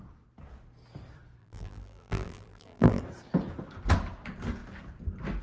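A back door being unlatched and opened: a quiet start, then a run of sharp clicks, knocks and rattles from the latch and door from about one and a half seconds in, the loudest about two and a half and three and a half seconds in.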